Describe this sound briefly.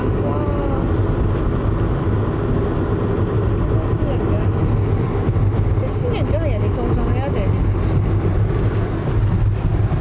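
Steady road and engine drone inside a moving car's cabin, holding an even level throughout.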